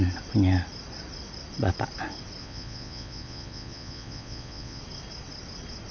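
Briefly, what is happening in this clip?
Night chorus of crickets trilling steadily in two high pitches.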